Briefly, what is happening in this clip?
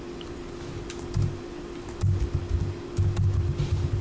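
Typing on a computer keyboard.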